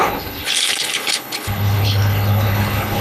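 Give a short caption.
Clinks and taps of a steel rule and square mild-steel bar handled on a bench.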